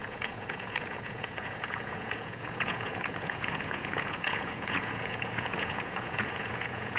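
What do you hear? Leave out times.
Model railway train running along the track, its wheels clicking irregularly over rail joints and pointwork above a low, steady motor hum, picked up by a camera riding on the train.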